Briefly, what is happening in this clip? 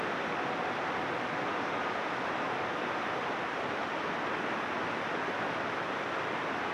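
Shallow, fast-flowing river rushing over rocks: a steady, even rush of white water.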